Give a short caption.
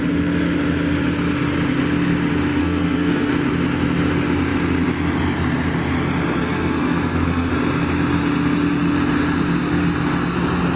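Big Jacobsen mower running steadily while mowing, a loud, even engine hum.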